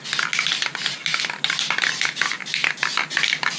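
An aerosol spray-paint can being shaken, its mixing ball rattling in quick, irregular clacks; the can is nearly empty.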